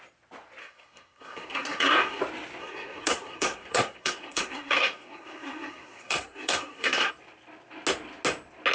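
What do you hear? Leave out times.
Forged steel bars and blacksmith's tongs clinking and clattering against each other and the anvil as a hot, partly forged divider leg is laid against its cold pattern piece. A quick run of sharp metallic knocks.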